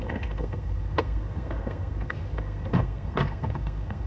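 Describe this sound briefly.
Irregular sharp clicks and knocks of a Ford Falcon's plastic interior trim panels and clips being handled around the lower dash side and door sill.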